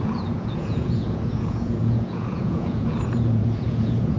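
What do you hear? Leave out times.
Cat purring steadily while being stroked, a low rumble that swells and eases in short cycles. Faint bird chirps sound in the background.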